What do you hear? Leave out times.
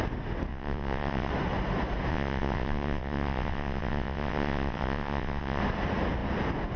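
2008 Kawasaki Ninja 500R's parallel-twin engine running at a steady cruise, heard through loud, steady wind rushing over the microphone of an open-backed camera housing.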